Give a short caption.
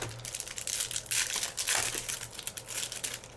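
Shiny foil wrapper of an Upper Deck Artifacts hockey hobby pack crinkling and tearing in several short bursts as the pack is opened and handled.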